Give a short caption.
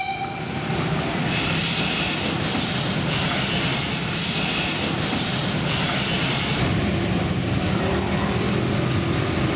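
A train's whistle sounds one long single-pitched blast.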